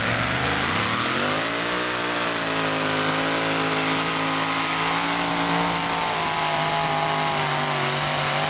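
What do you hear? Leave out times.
Two-wheel-drive pickup truck's engine at full throttle, loud and steady, pulling a weight-transfer sled.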